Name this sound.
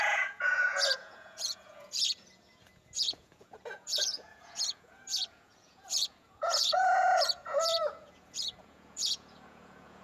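rooster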